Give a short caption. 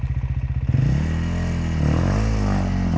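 Enduro dirt bike engine running steadily.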